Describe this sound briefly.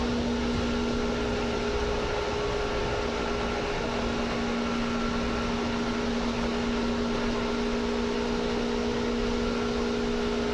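Loud running sound of a Seibu 2000 series electric train heard from inside the car at steady speed: a steady motor and gear whine over the rumble of wheels on rail.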